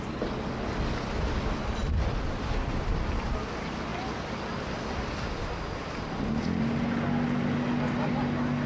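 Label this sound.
boat engine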